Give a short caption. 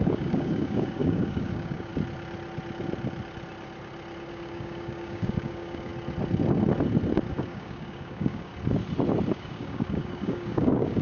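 Hitachi EX75US-5 compact excavator's diesel engine running, its note swelling and easing again and again as the hydraulics work the boom, arm and bucket and swing the upper structure.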